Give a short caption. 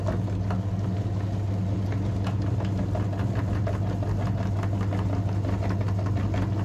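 Meat grinder running steadily with a constant low motor hum, crunching bar soap through its perforated plate into crumbs.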